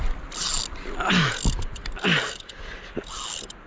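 Spinning reel, a Daiwa Certate 10000 SW, wound in short spurts, its gears whirring. The spurts come roughly once a second, each with a quick falling swish, as a lure is worked back in jerks.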